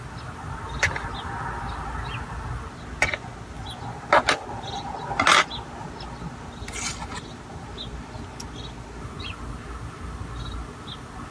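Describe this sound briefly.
Metal lock-cylinder parts and locksmith tools clicking and clinking as a cylinder is taken apart and rekeyed.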